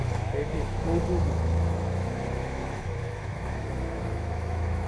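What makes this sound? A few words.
motorcycle engine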